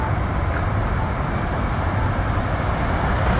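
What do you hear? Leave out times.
Accessible pedestrian signal push button.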